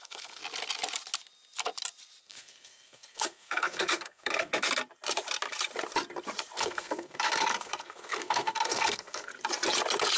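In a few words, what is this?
connectors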